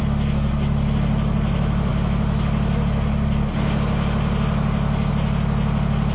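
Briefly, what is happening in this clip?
Engine idling steadily with a deep, low hum.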